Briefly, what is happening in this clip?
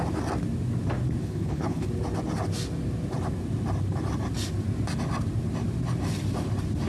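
Felt-tip pen writing on paper: faint, irregular short scratches of the tip as letters are written, over a steady low hum.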